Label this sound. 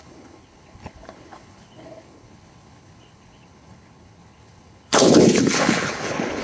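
rifle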